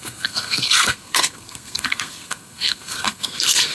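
Tarot cards shuffled by hand: faint, intermittent rustles and clicks of card stock sliding against card stock.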